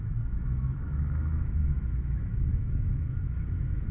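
Steady low rumble of a motorcycle ride heard through a helmet-mounted action camera: the bike running along with wind and road noise on the microphone.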